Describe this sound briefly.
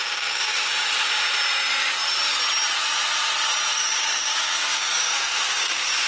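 Angle grinder with a sanding disc running steadily against a small wooden barrel, a high whine over a rough sanding noise.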